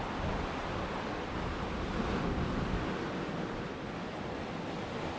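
Surf breaking steadily on a sandy, rocky beach, with wind gusting on the microphone.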